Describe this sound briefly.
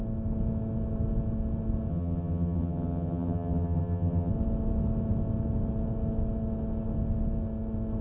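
Wind buffeting the microphone of a camera flying on a kite, a constant low rumble, with a steady hum held at one pitch throughout.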